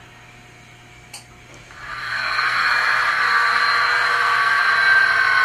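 Model diesel locomotive's onboard sound system playing a diesel engine sound through its small speaker, coming in about one and a half seconds in and then running steadily as the locomotive starts to move. A single click just before it.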